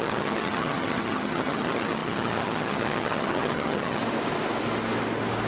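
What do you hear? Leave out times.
Subway train standing in the station with its doors open: a steady, loud rushing hum from the car's air-conditioning and equipment, with a low drone.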